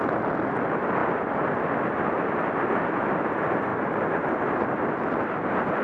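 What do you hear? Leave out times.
Steady rushing noise from a bike moving over a packed-snow trail: wind on the microphone mixed with tyre rumble, unbroken throughout.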